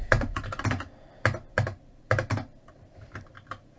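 Computer keyboard typing: a quick run of keystrokes in the first second, then single key presses spaced a few tenths of a second apart.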